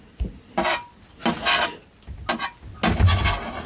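Short scrapes, rubs and light knocks of thin sheet metal and a metal strap being handled at a hand pop rivet gun, a few separate touches about a second apart and busier near the end.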